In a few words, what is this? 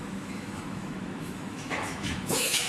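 injection moulding machine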